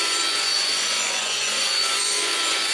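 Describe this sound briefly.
Electric angle grinder with a sanding disc running against the machete, sanding the wooden handle and grinding the steel blade: a steady high motor whine over continuous abrasive rasping.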